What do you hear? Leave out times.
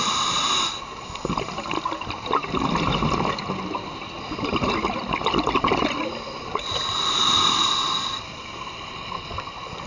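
Scuba diver breathing through a regulator close to the camera: a short hiss on each inhale through the demand valve.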